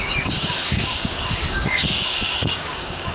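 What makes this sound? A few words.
songbird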